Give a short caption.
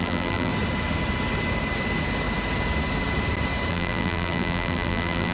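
MH-60S Sea Hawk helicopter running on the ground: a loud, steady rotor and turbine-engine noise that changes abruptly several times.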